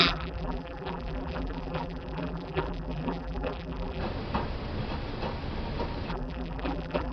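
Front-loading washing machine running a wash: a faint steady hum with a soft click a little more often than once a second as the drum turns, the first click the loudest.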